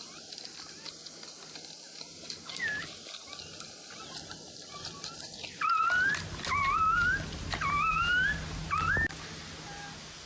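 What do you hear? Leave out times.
A young puppy whimpering and crying.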